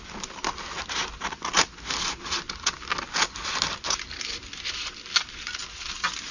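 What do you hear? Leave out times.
Sheets of printer paper rustling and crinkling as they are handled, with scissors snipping through them to cut out small labels.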